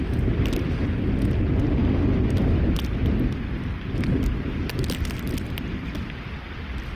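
Wind buffeting the microphone in gusts, a low rumble that is strongest for the first three seconds and eases off later, with scattered light clicks over it.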